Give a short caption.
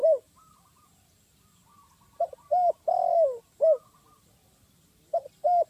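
Spotted dove cooing.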